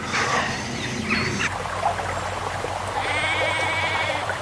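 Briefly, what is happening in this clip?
A sheep bleating.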